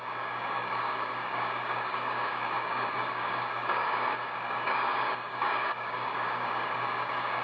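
Radio static used as a score element: a steady hiss with a low hum and faint steady tones under it, cutting in abruptly at the start. Near the end it drops out and a sliding, pitch-bending tone takes over.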